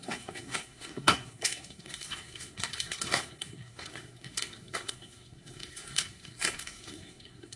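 Thickened jaggery payasam simmering in an aluminium pot, its bubbles breaking as faint, irregular pops and plops.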